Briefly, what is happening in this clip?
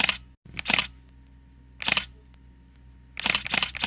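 Film camera clicking: single shutter clicks alternate with quick runs of five or six ratcheting clicks, like a film-advance wheel being wound, over a faint low hum.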